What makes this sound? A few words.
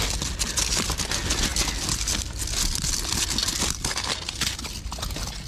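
plastic bag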